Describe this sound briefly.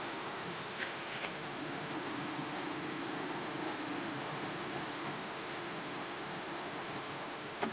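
Steady, high-pitched drone of an insect chorus in tropical woodland.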